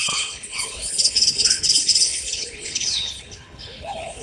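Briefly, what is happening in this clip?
Several birds chirping and singing at once.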